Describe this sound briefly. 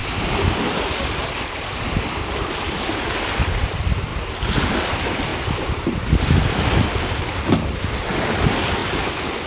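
Wind gusting across the microphone, with small waves lapping in choppy water.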